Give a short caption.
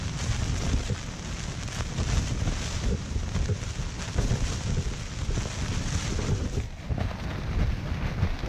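Wind and rain beating on a backpacking tent, heard from inside: the fabric shakes and flaps in irregular gusts over a steady hiss of rain on the fly.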